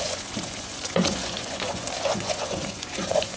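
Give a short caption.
Creamy cauliflower mash heating in a nonstick pan and being worked with a plastic masher: a soft, steady sizzle under the stirring, with several knocks of the masher against the pan.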